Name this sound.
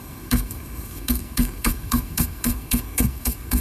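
paintbrush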